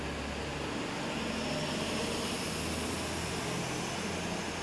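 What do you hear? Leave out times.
AKN diesel multiple unit moving through the station, with a steady low engine rumble and a faint whine.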